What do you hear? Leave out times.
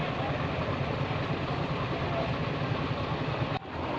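Steady din of a busy open-air fish market: a low engine-like hum under faint background voices.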